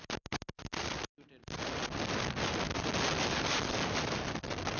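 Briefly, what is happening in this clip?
Loud, harsh crackling noise from a distorted microphone audio feed that swamps the speech.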